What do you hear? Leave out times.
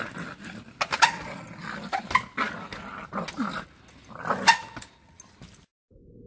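Two dogs whining and yipping as they play, with sharp knocks of a trials bike's tyres landing on rock.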